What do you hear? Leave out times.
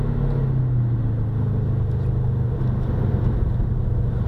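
Subaru Impreza's flat-four engine driven hard, its pitch climbing and dropping again and again as it accelerates, shifts and lifts, over a constant heavy rumble.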